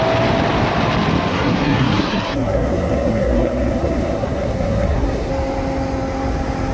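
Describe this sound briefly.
Ferrari 812 GTS's naturally aspirated 6.5-litre V12 cruising at a steady engine speed under wind and road noise.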